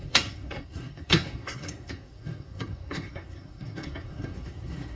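Scattered clicks and small knocks of a hand working a nut and bolt at a car's rear control arm mount, with two sharper knocks, about a third of a second in and again just over a second in.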